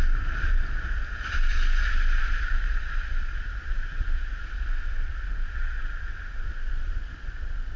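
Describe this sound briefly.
Car driving on a snow-packed road, heard as a continuous low rumble of road and wind noise with a steady mid-pitched hum.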